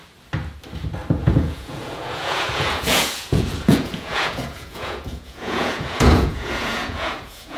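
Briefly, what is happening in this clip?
A white AZEK PVC box being slid over a wooden 4x4 post to test the fit after the post was planed thinner on two sides: a rubbing scrape broken by several knocks.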